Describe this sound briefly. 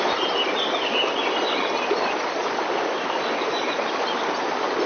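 Shallow stream rippling over rocks in a steady rush of water, with birds singing in spells of quick chirps that come and go several times over the water noise.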